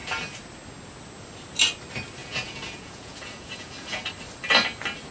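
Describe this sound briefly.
Short scrapes and clinks of hand work on a metal pipe being set and fixed in place on the floor as a guide rail for pouring the concrete floor. Half a dozen separate knocks and scrapes.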